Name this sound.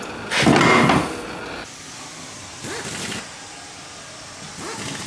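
clutch puller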